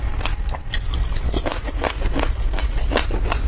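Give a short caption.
Close-miked crunching and chewing of mouthfuls of sesame seeds, a rapid crackle of small sharp clicks, mixed with a metal spoon scraping through the seeds in a glass dish. A steady low hum runs underneath.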